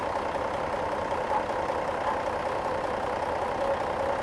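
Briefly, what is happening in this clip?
An engine idling steadily, an even hum that does not change.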